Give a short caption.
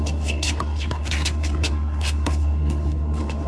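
Tennis singles rally on an outdoor hard court: sharp pops of the ball off racket strings and bounces on the court, mixed with scuffing footsteps, over a steady low hum.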